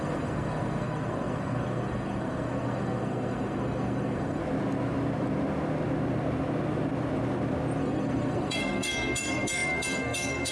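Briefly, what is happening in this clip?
Freight train's diesel locomotive sounding its multi-tone air horn.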